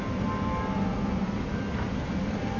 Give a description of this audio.
Chapter VIII of Ascolto il tuo cuore, città. I listen to your heart, city, Saturday March 14th 2020. Fixed position on an internal terrace at San Salvario district Turin, four days after emergency disposition due to the epidemic of COVID19. Start at 6:35 p.m. end at 7:25 p.m. duration of recording 50'30''